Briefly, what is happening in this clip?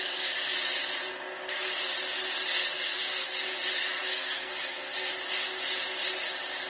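Sandpaper hissing against a bolly gum pen blank spinning on a wood lathe, over the lathe motor's steady hum.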